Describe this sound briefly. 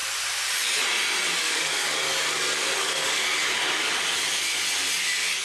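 Angle grinder grinding the steel of a snow-plow blade. Its motor drops in pitch each time it is pressed hard into the metal and spins back up when the pressure eases, over and over.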